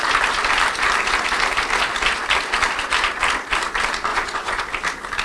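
Audience applauding, many hands clapping in a dense, steady patter that thins out near the end.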